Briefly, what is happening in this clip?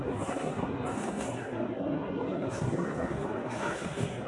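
Loud, steady din of running plastics machinery in a trade fair exhibition hall: a dense mechanical noise with no single machine standing out.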